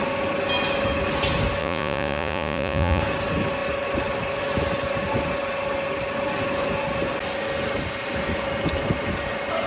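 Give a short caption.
Large twist drill on a drill press boring into a solid steel billet: a continuous metal-cutting noise with a steady squeal and scattered clicks of chips.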